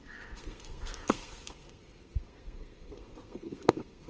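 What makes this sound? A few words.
bird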